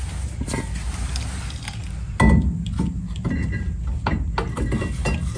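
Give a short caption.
Small metallic clinks and scrapes as a 2007 Toyota 4Runner's rear brake rotor is worked onto the hub over the drum-in-hat parking brake shoes.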